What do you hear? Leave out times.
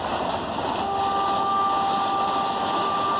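Diesel-hauled passenger train passing at speed.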